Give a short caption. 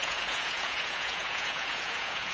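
Large audience applauding steadily.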